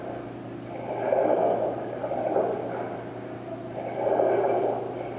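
A diver breathing slowly and regularly through an AGA full-face mask regulator, each breath a rushing surge that rises and falls, heard over the underwater communication link.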